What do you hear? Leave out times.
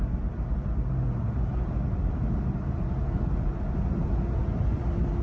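Steady road and tyre noise with engine hum inside the cabin of a 2016 Jeep Grand Cherokee Limited being driven.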